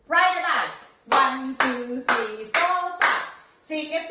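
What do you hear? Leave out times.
Hand clapping in repeated rounds of about five quick claps, with a woman's voice counting along to each clap.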